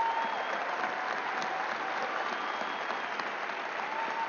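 Large audience applauding, with a few long cheers held above the clapping near the start and again near the end.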